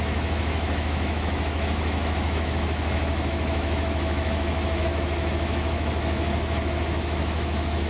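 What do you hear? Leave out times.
Large band sawmill running with a steady, loud low hum and a constant whine as its blade cuts lengthwise through a big log.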